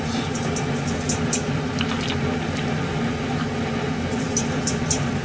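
A steady low mechanical hum, like a fan or motor, with a few light clicks about a second in and again near the end.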